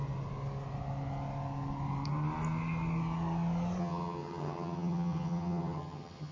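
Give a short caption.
Engine of a large radio-controlled Extra 330 aerobatic plane flying overhead.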